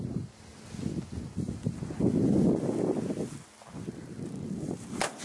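A single rifle shot fired with a double set trigger: one sharp crack near the end, after low handling and background sound.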